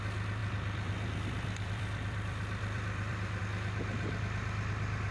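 Fishing boat's engine running with a steady low hum, over a constant hiss.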